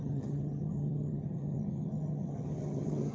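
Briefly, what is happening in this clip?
A motor vehicle engine running with a low, steady rumble.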